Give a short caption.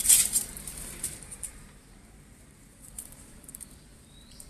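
Ginger kittens scuffling and playing.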